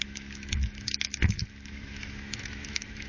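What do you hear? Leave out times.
Side-by-side UTV engine running steadily as it drives over snow.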